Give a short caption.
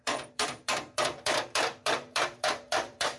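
Hand hammer beating the steel front inner wing panel of a car under repair, with metal ringing on each blow.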